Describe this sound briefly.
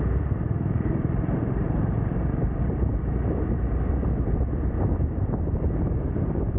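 Hero Xpulse 200T's single-cylinder engine running steadily while riding, mixed with wind rushing over the camera microphone.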